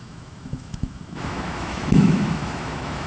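Handling noise from a handheld microphone being put down on an organ console: a few small clicks, then one sharp thump with a short low ring a little over one and a half seconds in, and a softer knock near the end.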